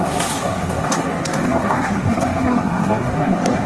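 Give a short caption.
A thin plastic carrier bag rustling and crinkling as food scraps are put into it, with a few faint light clicks over a steady low background hum.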